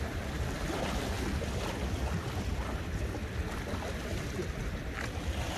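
Sea waves washing against shoreline rocks, with wind buffeting the microphone in a low rumble, strongest right at the start.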